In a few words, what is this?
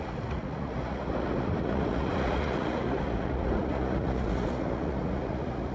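ocean waves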